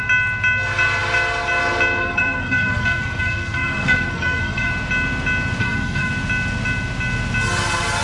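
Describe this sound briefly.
An approaching diesel locomotive. A bell rings in a rapid, even rhythm throughout, and the engine's rumble grows louder as it nears.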